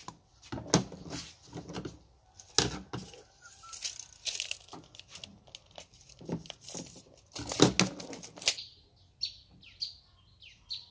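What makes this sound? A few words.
bamboo, bird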